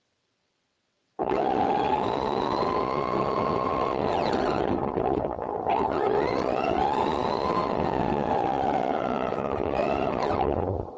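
Traxxas Rustler 4x4 RC truck's brushless electric motor whining, rising and falling in pitch as the throttle is worked, over loud rushing noise from the driving. It starts suddenly about one and a half seconds in after near silence, and fades out near the end.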